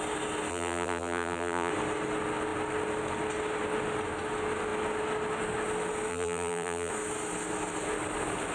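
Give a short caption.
Large metal spinning lathe running, with a big sheet-metal blank being pressed into a dish shape by a hand-levered spinning tool. A steady mechanical din with an even hiss over a steady two-note hum.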